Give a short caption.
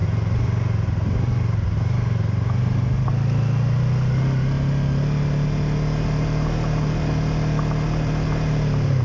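Yamaha YZF-R3's parallel-twin engine running at a steady riding speed, under wind noise and a rough low rumble from the gravel road surface.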